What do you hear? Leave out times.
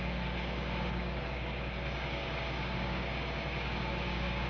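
Heavy machinery running steadily at a waste recycling plant.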